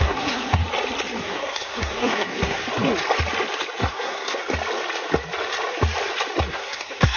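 A swimmer's arm strokes splashing through lake water: a steady wash of spray with a slap about every half second, louder near the end.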